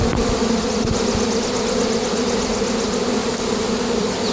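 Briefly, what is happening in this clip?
Steady loud hum of a honeybee swarm in flight, thousands of bees filling the air around the hive.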